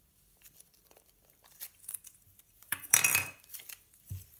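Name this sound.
slime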